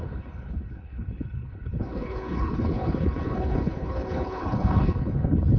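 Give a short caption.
Union Pacific freight locomotive horn, a chord of several steady notes, sounding the long, long, short, long grade-crossing signal as the train approaches. A low rumble runs underneath.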